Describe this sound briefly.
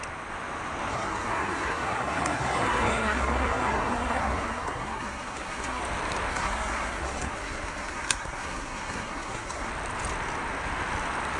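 Road traffic heard from a moving bicycle: cars passing close by over a steady low rumble, with a few sharp clicks and knocks from the bike and its camera mount.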